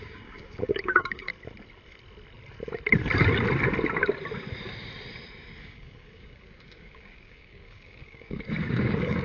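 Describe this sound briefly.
Scuba diver's breathing underwater.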